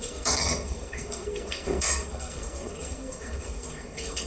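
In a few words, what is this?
ladle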